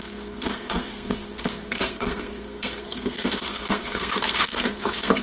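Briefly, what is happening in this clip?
Metal spoon scraping and tapping against a plastic tub and a plastic ice cube tray in irregular clicks, as a damp powder mixture is scooped and mashed into the tray's cells.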